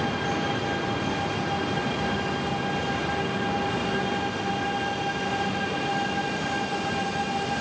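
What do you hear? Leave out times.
E926 'East i' Shinkansen inspection train pulling away from the platform, its wheels rolling past.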